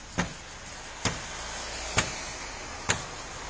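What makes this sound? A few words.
wrench strikes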